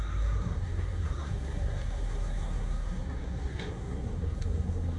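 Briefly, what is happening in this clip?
Cat 320D L hydraulic excavator's diesel engine running under load while it digs.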